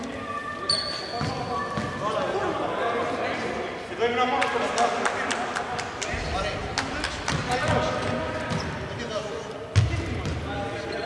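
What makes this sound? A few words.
basketball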